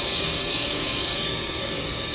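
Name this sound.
tattoo machine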